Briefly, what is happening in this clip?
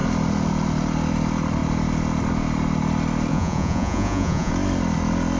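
Dirt bike engine running under way, its pitch rising and falling as the throttle opens and closes.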